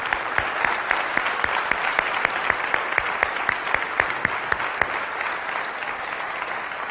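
Congregation applauding, with one nearby person's claps standing out in an even rhythm of about four a second. Those claps stop about five seconds in, and the applause then thins a little.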